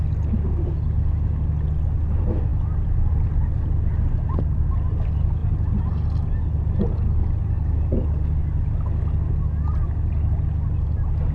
Kos, Greece, at sea - Kos, Greece, at sea level
17 April